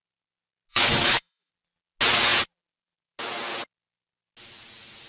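Four bursts of static hiss from a DVD menu soundtrack, about a second and a quarter apart, starting about a second in. Each is fainter than the one before; the first is the loudest and shortest, the last the longest.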